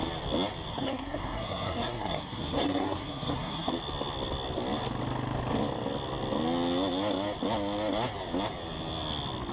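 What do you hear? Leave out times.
KTM 150 SX two-stroke single-cylinder dirt-bike engine under way on a trail, revving up and down over and over with the throttle.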